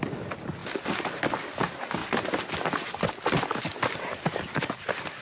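Trail-running footsteps: shoes striking a dirt and stony mountain path in an uneven patter of short thuds, several a second, with a faint rustle of movement between.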